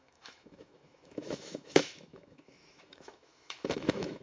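Scattered small clicks and knocks of a carburetor and tools being handled, with one sharp click about two seconds in and a denser patch of rustling handling noise near the end.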